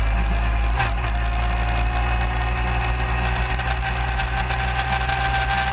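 Suzuki QuadSport 250 quad's engine running steadily while riding over grass, heard from low at the front of the machine, with a steady whine over the engine note. A single brief knock about half a second in.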